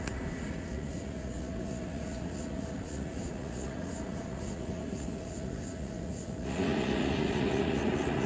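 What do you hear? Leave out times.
Distant jet engine rumble of a twin-engine airliner climbing away after takeoff, steady with a faint hum.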